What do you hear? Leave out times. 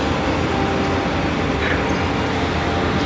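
A gut ship's deck crane runs steadily, its engine and winches humming low with changing whine tones as it swings the clamshell grab.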